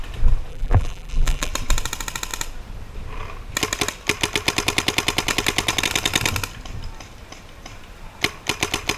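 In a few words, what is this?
paintball marker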